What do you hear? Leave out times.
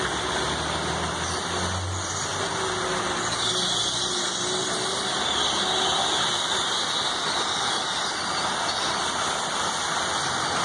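Street traffic in heavy rain: vehicle engines running and tyres passing through standing water on the wet road, over a steady noise of falling rain.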